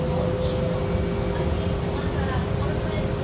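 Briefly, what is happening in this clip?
Interior of a CNG-powered Gillig Low Floor Plus transit bus under way.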